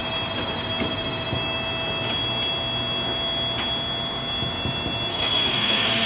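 A steady electrical buzz with a few faint clicks as the key is turned on a 1977 VW Rabbit diesel, and no cranking: the starter does not engage, which the owner puts down to a start relay that isn't working. A brief hiss near the end.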